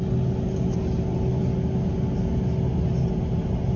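Steady low rumble of a moving vehicle heard from inside its cabin, with a faint steady hum. It starts just after a brief cut-out at the very beginning.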